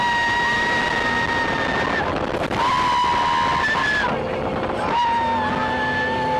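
Riders screaming in long, held, high-pitched cries, several in a row, over the rushing wind and running noise of an open theme-park race car at speed.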